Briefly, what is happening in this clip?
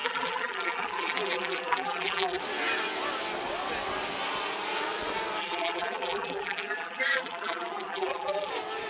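Dirt-track race car engines running laps. Their pitch rises and falls in long waves as the cars accelerate down the straights and lift for the turns.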